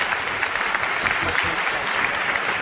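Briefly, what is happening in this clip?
Large audience applauding in a hall.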